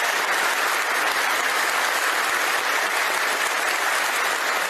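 A large seated audience of parliament members applauding steadily.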